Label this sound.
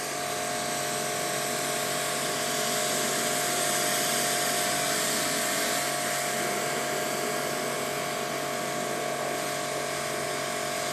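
pressure washer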